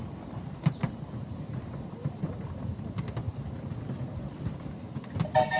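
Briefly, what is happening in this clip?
Miniature steam train running, with a low rumble and scattered sharp clicks from the wheels on the rails.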